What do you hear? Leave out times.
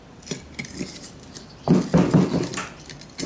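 Irregular metallic clinks and knocks of a freshly poured brass casting being pulled from its sand mould with pliers and the wooden moulding flask handled over the sand tub.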